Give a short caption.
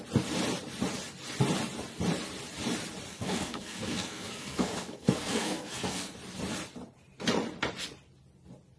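Plastic cups being slid, tapped and set down on a cardboard box top.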